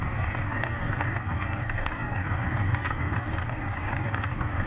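Motorcycle engine running steadily at cruising speed, with wind noise.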